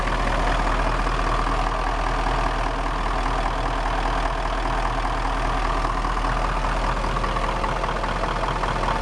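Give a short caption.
Diesel engine of a Niigata NR653 rotary snowplow running steadily during an operation check.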